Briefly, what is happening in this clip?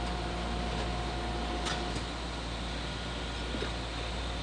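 Factory machinery humming steadily, with scattered clanks and clinks of steel pliers parts.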